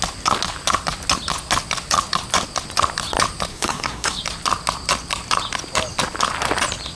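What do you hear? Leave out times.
Hoofbeats of a bay horse mule on an asphalt road: quick, even clip-clop of its smooth racking gait, growing louder as it comes near and passes.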